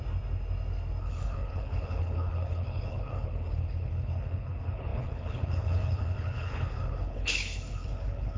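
Canadian National freight train passing: a steady low rumble with thin, steady wheel-squeal tones above it. A short, sharp burst of higher sound comes about seven and a half seconds in.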